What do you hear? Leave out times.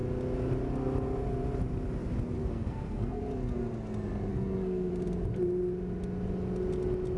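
Porsche 918 Spyder's V8 engine running under load on track, heard from the open cockpit over wind and road noise.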